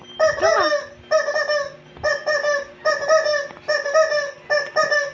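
Loud, repeated high-pitched squeaks, about two a second, each a short steady-pitched note, made to catch a dog's attention and get it to look at the camera.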